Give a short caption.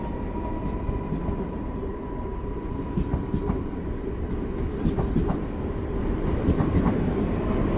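A Newag Impuls electric multiple unit passing at speed over the points.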